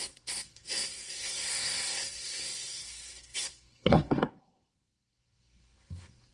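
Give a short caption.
A few clicks and taps.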